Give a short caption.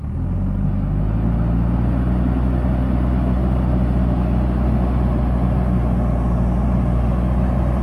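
JCB 3DX backhoe loader's diesel engine running steadily while it pushes dirt with its front bucket.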